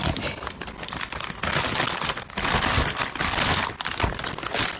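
Clear plastic bag crinkling in irregular bursts as gloved hands handle and open it.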